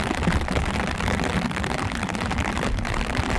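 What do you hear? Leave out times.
Steady rain pattering on an open umbrella: a dense, even patter of fine drop ticks.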